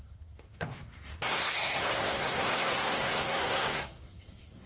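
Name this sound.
water spray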